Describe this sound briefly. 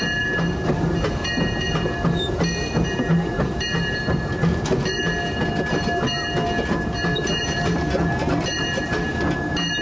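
Steam locomotive heard from inside its cab, running slowly as it pulls into a station.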